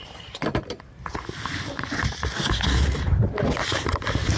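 Handling noise from the phone filming being picked up and moved: a few sharp clicks a little over half a second in, then a dense run of rustling, rubbing and small knocks against the microphone.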